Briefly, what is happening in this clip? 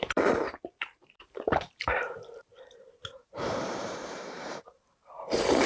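Close-miked eating sounds.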